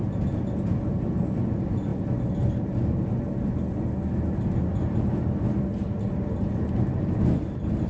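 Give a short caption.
Gotha T57 tram running along the line, heard from on board: a steady rumble of wheels on rails with motor hum.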